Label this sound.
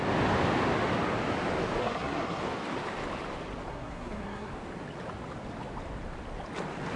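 ocean waves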